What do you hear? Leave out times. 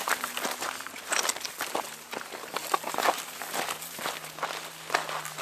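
Footsteps crunching over rocky, brushy ground at an uneven walking pace, with gear and clothing brushing along. A faint steady low hum runs underneath.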